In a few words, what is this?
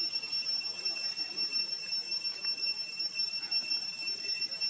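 insects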